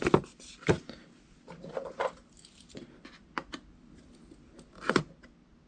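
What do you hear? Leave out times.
Cardboard box handled and slit open with a small knife: scattered clicks, taps and short scraping cuts, with a few louder knocks.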